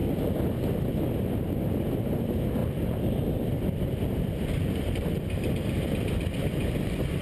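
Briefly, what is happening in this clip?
Steady low rumble of a moving motorcycle: wind and road noise on a GoPro action camera, mixed with the bike's engine and the surrounding scooter and car traffic.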